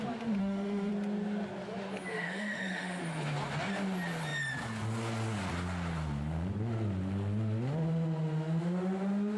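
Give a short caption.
Rally car engine running at high revs on a tarmac stage.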